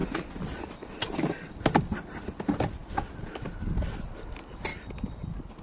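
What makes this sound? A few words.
footsteps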